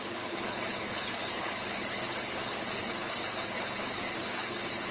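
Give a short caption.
AL-51G bench metal lathe running steadily while a boring bar is fed through a cut in the bore: a dense machine noise with a steady hum and several steady tones.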